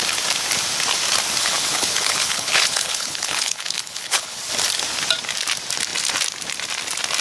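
Wood cooking fire crackling and popping, with the hiss of eggs frying in a small tin set in the flames; one sharp loud crack about five seconds in.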